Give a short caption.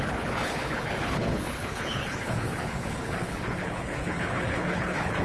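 Automated bag-palletizing machine running: a steady mechanical whir and rattle.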